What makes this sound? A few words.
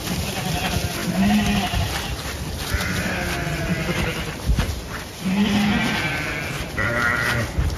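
sheep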